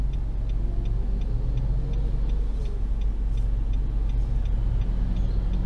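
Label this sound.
turn signal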